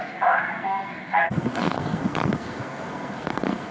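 A tinny, muffled voice, typical of a station loudspeaker announcement, that cuts off abruptly about one and a half seconds in. After that come a few irregular clicks and knocks.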